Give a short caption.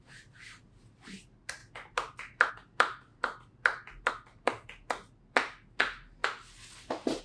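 Rhythmic percussive massage strikes of hands on a client's leg, making sharp clapping pops.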